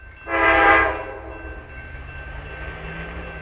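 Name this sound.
train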